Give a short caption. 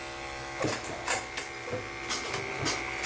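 Andis AGC Super 2-Speed electric dog clipper running with a steady hum while shaving a mat out of a dog's coat.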